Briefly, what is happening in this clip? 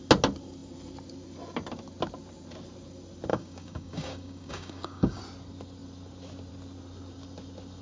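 Sheet-metal access panel of an HVAC air handler being handled and fitted back on.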